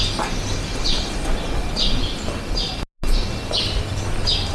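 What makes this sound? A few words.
bird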